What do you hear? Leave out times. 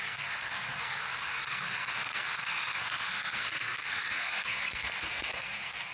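HO scale model diesel locomotive running around the layout track with three cabooses in tow: a steady whirring, rattling hiss of motor and wheels on the rails.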